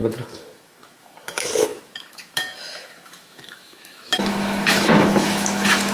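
A short murmur, then a spoon clinking faintly as soup is tasted. About four and a half seconds in, croquettes frying in a non-stick pan take over: oil sizzling, a spatula scraping and knocking the pan, over a steady low hum.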